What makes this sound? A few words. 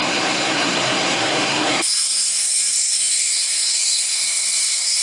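rotary tool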